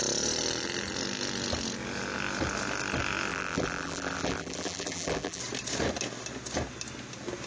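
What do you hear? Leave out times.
Hands handling plastic toys close to the microphone.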